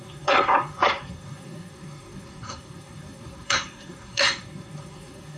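Four short clinks of kitchen dishware and utensils being handled on a counter, in two pairs: one about half a second in and one about three and a half seconds in. A faint steady hum runs underneath.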